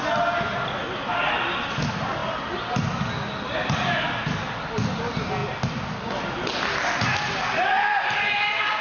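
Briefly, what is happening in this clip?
Volleyball rally in a large gym: players calling and shouting to each other over repeated sharp hits of the ball being passed, set and spiked.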